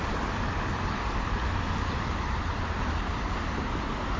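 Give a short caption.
Steady roadway traffic noise from cars on the Belt Parkway beside the shore path, with a constant low rumble and no distinct single events.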